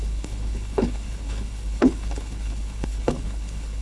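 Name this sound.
knocks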